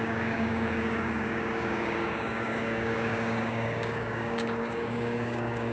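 An engine running steadily at idle, a constant hum that holds one pitch throughout.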